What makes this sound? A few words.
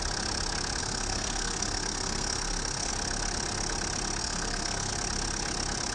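diesel engine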